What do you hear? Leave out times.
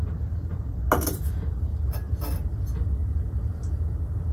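Steady low hum with a few light clinks and knocks of a glass beaker against a conductivity tester's electrodes and the bench as it is raised and lowered.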